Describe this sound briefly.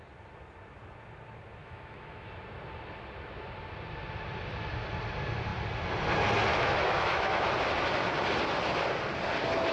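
Boeing 747-8 freighter's four GEnx-2B turbofans at takeoff power.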